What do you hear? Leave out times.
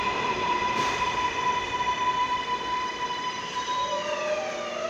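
An R143 New York subway train pulls into the station and brakes to a stop: loud wheel-on-rail noise with the propulsion motors' whine falling in pitch as it slows.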